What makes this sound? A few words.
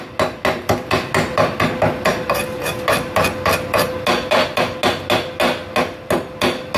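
hammer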